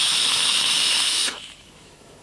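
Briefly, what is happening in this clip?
Direct-lung draws on a single-coil rebuildable tank atomizer with a 0.23-ohm alien coil: a steady hiss of air and vapour through the airflow while the coil fires. There are two long draws.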